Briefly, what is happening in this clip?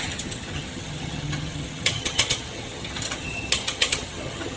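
Sharp metallic clicks in short groups of two to four from a long-handled hand wrench on a car wheel's lug nuts as they are tightened by hand, over a low steady workshop hum.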